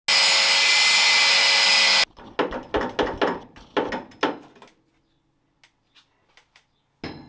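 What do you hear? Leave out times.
Steel tube-chassis fabrication: a short burst of a power grinder.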